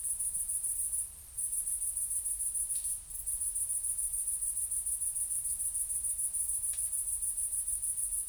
she accompanied us all the time, but when we wanted to record her, she went silent. A cricket instead
(Sony PCM D50, Primo EM172)